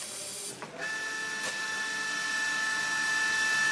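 Automatic two-head pouch filling machine running: a steady high whine with hiss starts about a second in and cuts off suddenly at the end.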